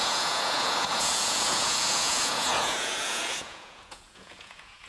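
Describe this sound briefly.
Oxy-fuel cutting torch hissing loudly and steadily as it burns through rusted bolts on a truck frame.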